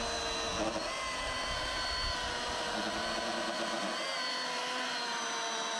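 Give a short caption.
Milwaukee M18 Fuel cordless chainsaw, its brushless motor and chain running steadily through a log.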